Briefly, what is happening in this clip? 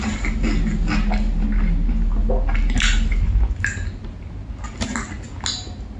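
Close-up chewing of saucy fried chicken 65: soft, wet chews, smacks and small clicks of the mouth.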